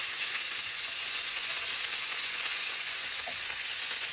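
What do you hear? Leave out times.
Meat rolls (involtini) sizzling as they fry in hot fat in a pan, a steady frying hiss, while being turned with metal tongs.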